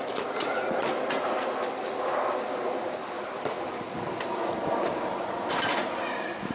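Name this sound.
basketball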